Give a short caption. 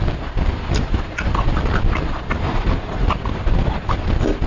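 Close-miked eating sounds: wet chewing and lip-smacking with many irregular sharp mouth clicks, as rice and fried fish in sambal are eaten by hand.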